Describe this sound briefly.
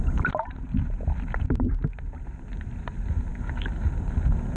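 Muffled rumble and gurgling of water.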